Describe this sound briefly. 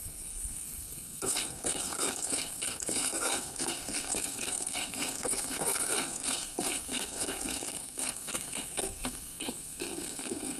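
Corn kernels sizzling and crackling in a hot black iron wok as they are stirred, with a steady high hiss.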